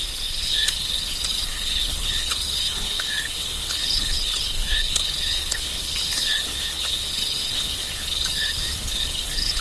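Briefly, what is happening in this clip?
A steady chorus of field insects chirping.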